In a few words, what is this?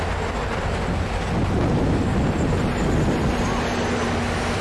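wind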